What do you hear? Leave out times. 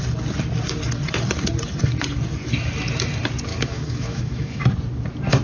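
Fluffy, stretchy slime being squeezed and kneaded by hand, giving soft clicks and pops.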